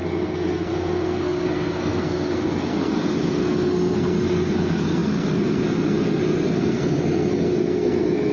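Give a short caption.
A train running.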